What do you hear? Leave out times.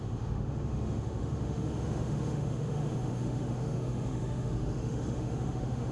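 Semi truck's diesel engine pulling at highway speed, heard from inside the cab, with a high whine over the drone.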